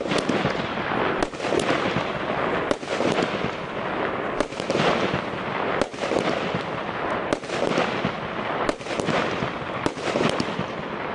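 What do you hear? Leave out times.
A 20-shot, 25 mm consumer firework battery (cake) firing shot after shot.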